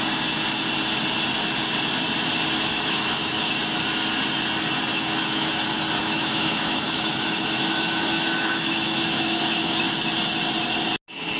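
Large sawmill band saw running steadily while sawing timber, an even machine whir. The sound cuts out for an instant a little past ten and a half seconds in, then carries on.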